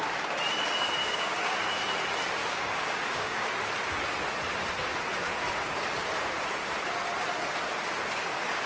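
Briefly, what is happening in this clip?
Large concert-hall audience applauding steadily.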